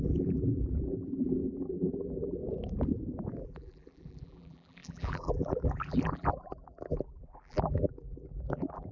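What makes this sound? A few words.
water splashing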